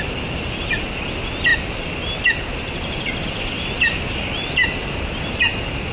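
Lesser spotted eagle chick giving a string of short, high chirping calls, about eight of them at an even pace of roughly one every 0.8 seconds, each sliding down in pitch. A steady hiss runs underneath.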